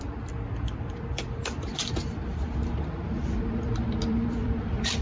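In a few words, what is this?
impact driver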